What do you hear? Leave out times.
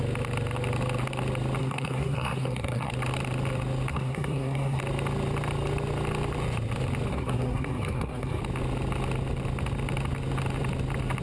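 ATV (four-wheeler) engine running steadily while riding a grassy trail, with a constant clatter of small knocks and rattles.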